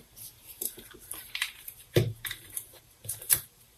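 Handling of a small ink bottle: a few light clicks and taps as its dropper cap is twisted off, with two louder knocks about two seconds in and near the end.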